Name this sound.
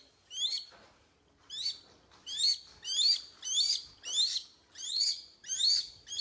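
hawk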